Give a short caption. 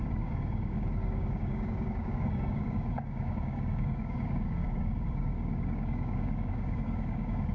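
Motorcycle engine idling steadily.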